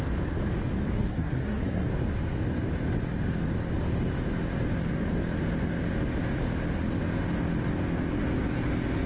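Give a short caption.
Car driving: steady engine and tyre-on-road noise, heaviest in the low end.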